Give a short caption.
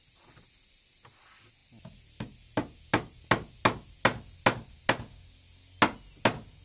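Hammer nailing wooden floorboards.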